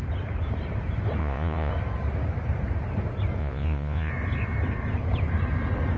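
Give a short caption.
Crows cawing and small birds chirping in short bouts over a steady low rumble of open-air noise.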